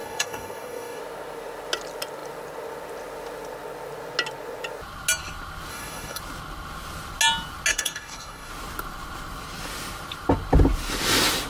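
Scattered light clinks and knocks of dishes and utensils being handled. The sharpest clink comes about seven and a half seconds in, and a couple of longer rustling scrapes follow near the end.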